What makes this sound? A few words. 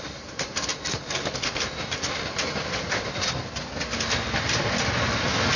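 fire engine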